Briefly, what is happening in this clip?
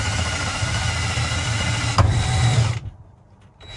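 DeWalt 18V cordless drill driver running under load, driving a screw through the bench vise's mounting hole into the wooden workbench.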